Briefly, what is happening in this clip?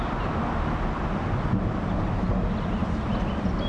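Steady urban street noise with a historic tram rumbling along its tracks as it slowly approaches, cars running in the background.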